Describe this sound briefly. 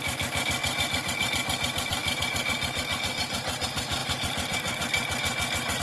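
Single-cylinder diesel engine of a công nông two-wheel tractor running with a steady, rapid thumping beat, the tractor bogged in mud.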